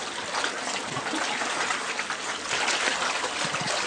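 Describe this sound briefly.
Seawater washing and trickling among shoreline rocks, a steady hiss with no clear wave breaks.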